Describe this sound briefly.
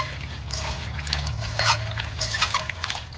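Hands squeezing and tossing freshly sliced raw onions with tomato and chilli in a stainless steel bowl: wet crunching and rustling with sharp clinks on the steel.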